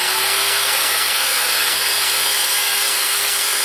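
Festool Kapex miter saw running at full speed just after start-up, a steady even whine, as its blade is lowered through a small test piece of wood for a short crosscut.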